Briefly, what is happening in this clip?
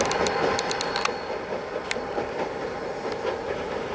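A string of Union Pacific EMD diesel locomotives running light passes close by, their engines loud and their wheels clicking over the rail joints.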